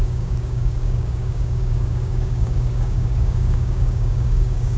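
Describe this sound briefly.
Steady low electrical hum and hiss of an old studio videotape recording, with no speech.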